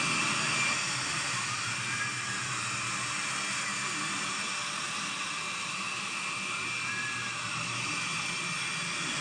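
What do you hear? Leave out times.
CNC router's high-speed spindle running with a steady high whine while its narrow tapered bit carves a wood relief, over a constant hiss of cutting. Short rising-and-falling tones come in now and then.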